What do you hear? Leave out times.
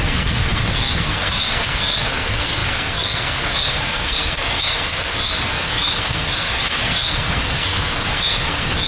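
Outdoor nature ambience.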